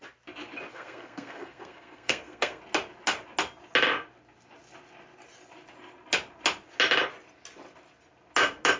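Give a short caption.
Hand hammer striking hot thin flat bar on an anvil while it is forged into shape, in quick runs of ringing blows separated by short pauses. A noisy rustling stretch comes before the first blows.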